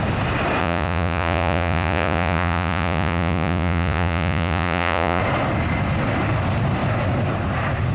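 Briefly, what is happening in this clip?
Boeing 767-400ER's twin GE CF6-80C2 turbofans at takeoff thrust during the takeoff roll, liftoff and climb-out.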